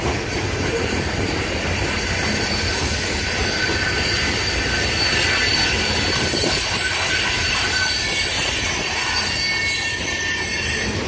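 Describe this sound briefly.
Coal train hopper cars rolling past on steel rails: a steady rumble of wheels on track with thin, high wheel-squeal tones coming and going.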